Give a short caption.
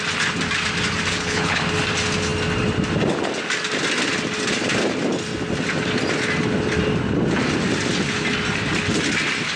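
Terex demolition excavator running hard with a steady hum, its jaw attachment crunching reinforced concrete, with clattering and crashing of concrete chunks falling onto the rubble pile.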